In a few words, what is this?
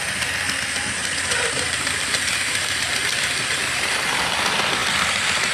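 model train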